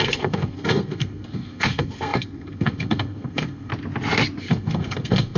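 Plastic dash trim panel being worked loose with a small pry tool: a run of irregular plastic clicks and knocks, with a sharper snap about two seconds in.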